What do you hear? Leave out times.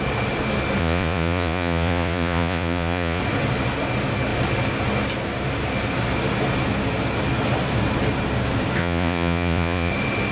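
Steady mechanical hum and hiss, with a faint high whine through most of it and a few light clicks, in a kitchen where a pot of broth is boiling on a lit gas burner.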